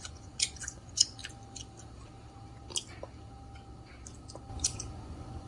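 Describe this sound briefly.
A toddler chewing and biting crispy fried chicken: faint scattered crunches and small clicks.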